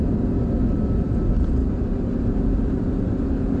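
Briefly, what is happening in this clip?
Car cabin noise while driving on a city road: a steady engine and tyre rumble.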